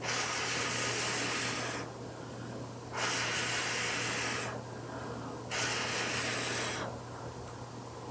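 Three quiet breaths blown out by mouth onto wet acrylic pouring paint, each a breathy hiss lasting about a second and a half, about a second apart: blowing the paint across the panel in a Dutch pour.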